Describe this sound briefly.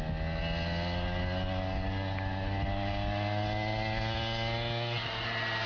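Yamaha Chappy 80cc minibike's freshly rebored two-stroke engine on a test run, revving up and climbing in pitch.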